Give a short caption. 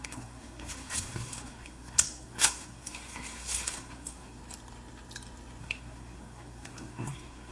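A person chewing a mouthful of burrito close to the microphone, with scattered sharp clicks and crinkles as the foil-wrapped burrito is handled.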